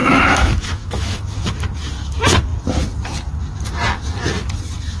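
Handling noises from pressing a wet coffee-grounds and sawdust briquette out of a plastic pipe mould: a short rushing noise at the start, a sharp click about two and a half seconds in, and small scrapes and knocks.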